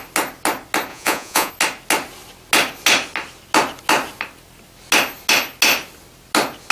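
Hand hammer striking a red-hot iron bar on the anvil face, about three sharp blows a second, with two brief pauses a little after the middle, as the forge-welded end is rounded up.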